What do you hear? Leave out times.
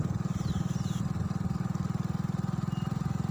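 Engine of a moving road vehicle running steadily, with a constant low rumble, likely wind on the microphone.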